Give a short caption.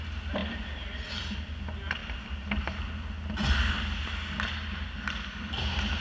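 Ice hockey play heard from the net: skate blades scraping the ice and repeated sharp clacks of sticks and puck, over a steady low rumble.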